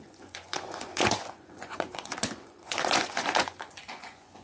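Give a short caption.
Foil-lined snack bag crinkling in short, irregular bursts as it is handled.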